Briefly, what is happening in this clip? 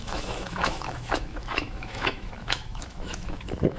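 Close-miked biting and chewing of a folded pizza slice, with many small crunches and mouth clicks.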